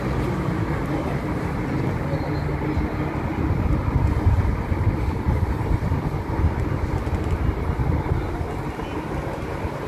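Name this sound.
engine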